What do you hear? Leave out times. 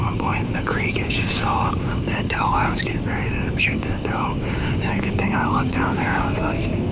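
A man whispering in short, breathy phrases, with a steady high-pitched insect drone behind.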